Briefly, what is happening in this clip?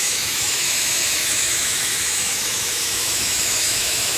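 3M AccuSpray paint spray gun with a 1.4 head hissing steadily as compressed air atomizes topcoat paint for a light first coat. A few light knocks come first.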